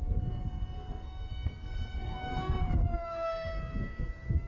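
Radio-controlled model MiG-35 jet flying past with a high, steady whine that swells and drops in pitch as it passes close overhead about halfway through. Wind buffets the microphone underneath.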